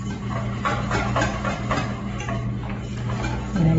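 Metal utensil clicking against a stainless steel mixing bowl, several light irregular taps a second, as egg yolk mixture is stirred while warm milk is ladled in to temper it.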